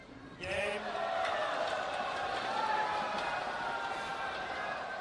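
Arena crowd jeering in disapproval as a lopsided badminton match ends: a sudden, loud outcry of many voices rises about half a second in and holds.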